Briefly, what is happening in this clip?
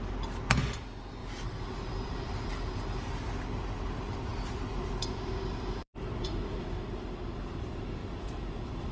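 A steady hum and hiss from the cooking setup.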